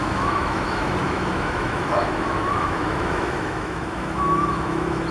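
Steady hum of distant road traffic with a low drone, and a bird giving short, slurred chirps every second or two.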